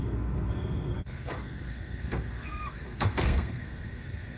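A handheld gas monitor giving short high beeps about once a second. Then come a couple of brief squeaks and scrapes and a loud thump about three and a half seconds in.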